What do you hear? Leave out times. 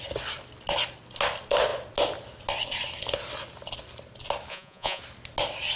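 A spoon stirring and mashing a thick, damp mixture of carrot pulp and ground seeds in a bowl.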